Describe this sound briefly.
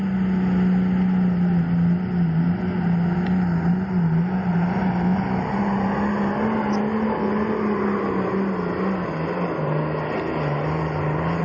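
Modified diesel farm tractor at full throttle pulling a weight-transfer sled.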